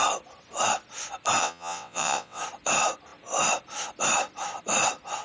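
Rhythmic breath-chanting of a Sufi dhikr: short, forced breathy exhalations about three times a second, alternating stronger and weaker, with no sung pitch, soft beside the hymn singing.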